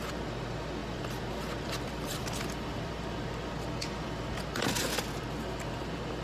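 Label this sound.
crayon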